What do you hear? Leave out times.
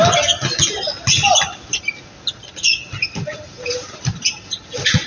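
Pickup basketball game.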